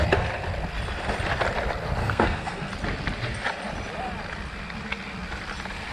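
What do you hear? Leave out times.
Mountain bike riding down a dirt trail: tyres rolling over dirt and rocks with frequent knocks and rattles from the bike, and wind on the microphone.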